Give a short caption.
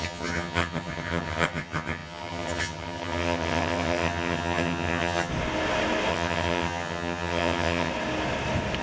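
Tram running along its track, heard inside the car.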